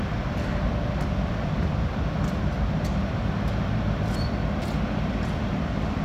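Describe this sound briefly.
Steady low rumble of a harbour tugboat and a cargo ship's engines, with water churning under the tug.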